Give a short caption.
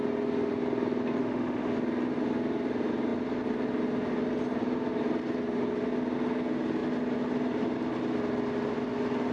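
Marine diesel engine running steadily with a droning hum.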